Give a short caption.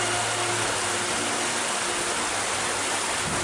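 Stream water rushing fast down a narrow stony channel between houses.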